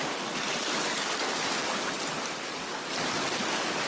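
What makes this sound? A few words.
ocean waves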